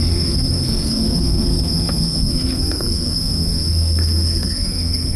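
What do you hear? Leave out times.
Insects droning steadily in a continuous high-pitched buzz with two pitches.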